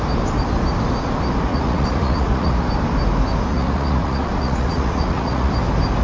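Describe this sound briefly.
Steady outdoor rushing noise.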